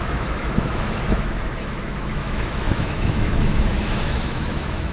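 Road and engine noise inside a moving car's cabin: a steady low rumble with a haze of tyre and wind hiss, the hiss rising briefly about four seconds in.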